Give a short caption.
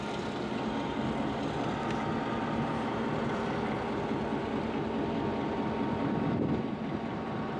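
EMD GP9 diesel locomotive with a 16-cylinder 567 engine running off to one side, a steady drone. Several separate clunks break in.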